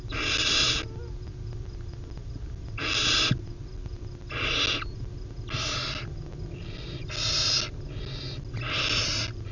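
Barn owl chicks giving raspy, hissing begging calls, about eight in a row of half a second to a second each, some louder and some fainter, over a low steady hum.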